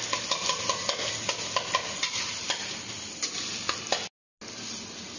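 Sliced onions sizzling in hot oil in a kadhai as they fry toward brown, stirred with a steel spoon that scrapes and clicks against the pan many times. The sound cuts out for a moment about four seconds in.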